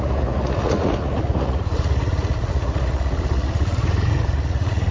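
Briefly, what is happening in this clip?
Motorcycle engine running steadily at low speed, heard from the rider's seat, as the bike rattles over a brick-paved road.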